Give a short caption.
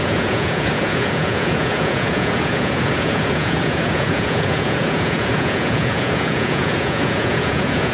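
Mountain stream rushing over rocks.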